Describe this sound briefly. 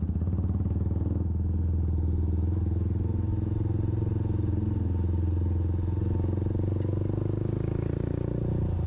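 Motorcycle engine running under way, heard from on the bike as a steady low drone.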